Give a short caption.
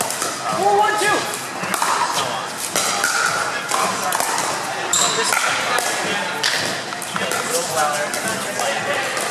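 Pickleball paddles hitting the hollow plastic ball: sharp pops at irregular intervals, echoing in a large hall, over a steady murmur of spectators' voices.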